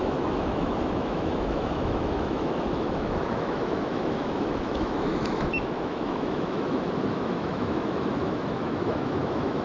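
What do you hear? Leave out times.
River current rushing steadily, an even wash of flowing water.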